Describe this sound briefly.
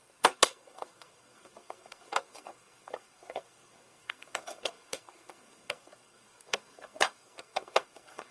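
Hard plastic Playmobil toy parts clicking, tapping and rattling irregularly as jail-cell bars are handled and pushed into place in a plastic building.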